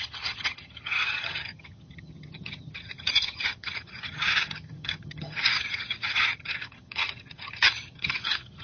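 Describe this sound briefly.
Close handling noise: a run of clicks, rattles and light metallic clinks as the camera and scale are fumbled with.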